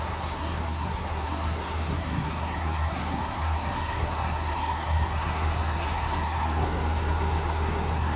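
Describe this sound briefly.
David Brown 1210 tractor's three-cylinder diesel engine running steadily as the tractor drives along.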